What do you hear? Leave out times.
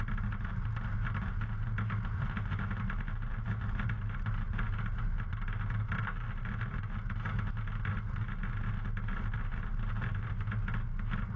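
A Luscombe light aircraft's piston engine and propeller running steadily, heard close to the propeller.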